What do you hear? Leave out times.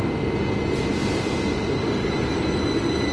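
London Underground tube train arriving and departing.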